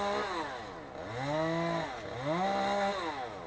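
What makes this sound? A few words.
chainsaw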